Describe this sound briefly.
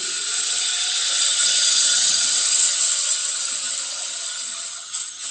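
Zip-line pulley trolley running along a steel cable.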